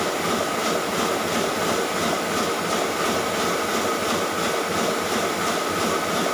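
Sheet-fed offset printing press running steadily while delivering printed sheets, a continuous mechanical noise with a steady whine and a faint, even, repeating beat.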